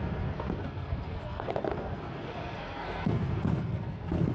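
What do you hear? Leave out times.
Fireworks display.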